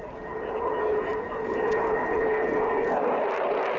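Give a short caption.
F-15DJ fighter's twin Pratt & Whitney F100 turbofan engines, a steady whine under jet noise that grows steadily louder as the jet closes in for a low pass.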